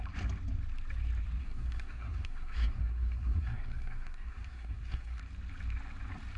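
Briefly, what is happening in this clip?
Heavy wind buffeting on an action camera's microphone aboard a 29er skiff, over water rushing past the hull as the boat sails fast in strong wind. Scattered sharp ticks of spray strike the camera.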